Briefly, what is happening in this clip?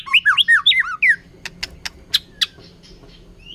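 Male white-rumped shama singing three loud bouts of fast, varied whistled phrases, with soft chattering between them. Groups of sharp clicks come before the bouts: the shama's excited ticking.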